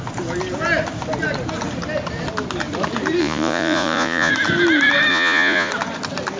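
A gaited horse's hooves clip-clopping on a paved road in a quick, even rhythm under a rider, with people's voices in the background.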